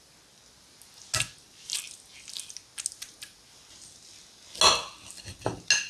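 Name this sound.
sizzling food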